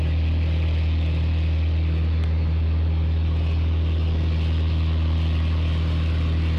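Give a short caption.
Outrigger fishing boat's engine running steadily under way, a loud, even low drone with the hiss of water and spray over it.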